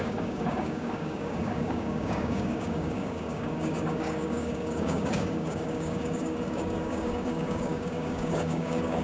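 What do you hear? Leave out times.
A train running along the line, heard from the driver's cab: a steady mechanical hum with a few held tones and the clack of wheels over the track.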